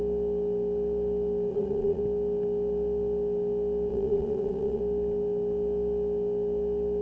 Sound effects > Objects / House appliances
MACHAppl Brazil-Machines, Appliances, Refrigerator, fridge, loud hum, light frequency, interior, Apartment, Rio de Janeiro, Zoom H6, contact mic BF mono
Sound recorded on Zoom H6 with a handmade contact microphone of a refrigerator at night, approximately 1 a.m. There's a constant, high frequency beep and a weak hum, both constant noises.